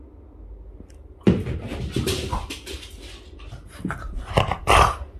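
Boston terrier running on a hard floor after a thrown rubber ball and bringing it back: a scrabbling, rustling stretch that starts suddenly about one and a half seconds in, then a few sharp knocks, the loudest near the end.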